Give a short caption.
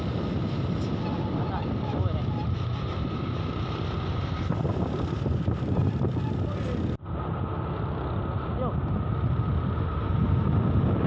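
Road noise from moving traffic and a truck engine, with wind buffeting the microphone.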